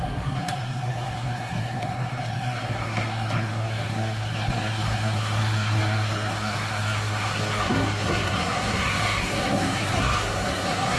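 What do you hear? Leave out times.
Keifuku Electric Railroad (Randen) tram pulling in, its running noise growing louder as it nears.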